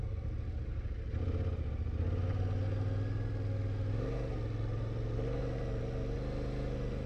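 Adventure motorcycle's engine running while it is ridden through soft sand ruts. The engine note shifts about halfway through and again near the end as the throttle changes.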